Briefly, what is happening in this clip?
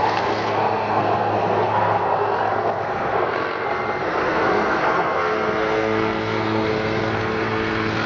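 Helicopter hovering: loud, steady rotor and engine noise with a constant low hum in it.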